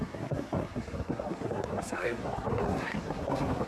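Wind buffeting a phone's microphone in uneven low gusts, with a woman's voice heard briefly.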